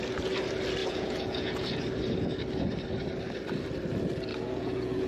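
A sportfishing boat's engine running steadily, a constant drone heard on deck, with a few light clicks over it.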